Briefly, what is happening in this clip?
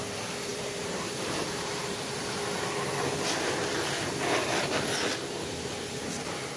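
Self-service car wash air wand blowing pressurized air over a wet car engine to dry it: a steady rushing hiss that swells and eases in loudness, with a faint steady hum beneath it.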